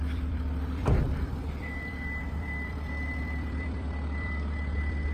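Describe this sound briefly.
Genesis GV80's 3.0-litre inline-six turbodiesel idling steadily with a low drone. It is heard first inside the cabin.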